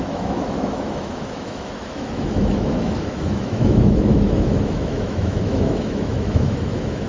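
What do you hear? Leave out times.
A long peal of rolling thunder over steady rain.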